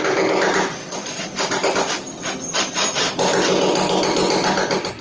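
A PVC ceiling panel scraping and rasping against the ceiling frame and the neighbouring panels as it is pushed and slid into place by hand. There are two spells of scraping, one at the start and a longer one from about three seconds in.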